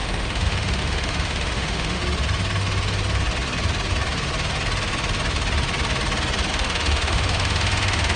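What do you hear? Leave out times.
Pickup truck engine idling steadily with its hood open.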